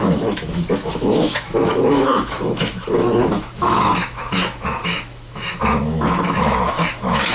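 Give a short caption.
Jack Russell terrier and springer spaniel play fighting: playful dog growling, broken by irregular scuffling and scrabbling on a shaggy blanket.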